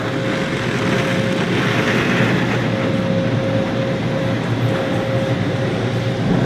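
Automatic car wash spraying water and foam onto the car, heard from inside the cabin as a steady rushing wash with a thin steady whine running through it.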